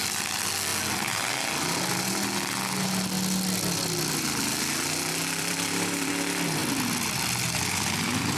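Several demolition derby cars' engines running and revving, their pitch rising and falling again and again, over a loud steady din of exhaust noise.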